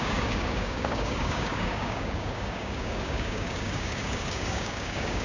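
Steady, even din of an indoor cycling velodrome, with track bikes circling on the wooden boards. No single event stands out.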